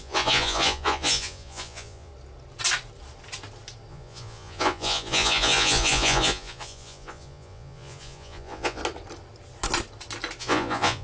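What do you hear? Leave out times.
Hand tool scraping and cutting wood in the groove of a wooden plane body: many short scraping strokes and sharp clicks.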